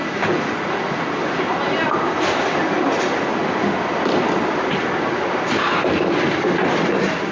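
Duckpin bowling alley din: a steady rumble of balls rolling along the lanes, broken by a few sharp clacks, with voices in the background.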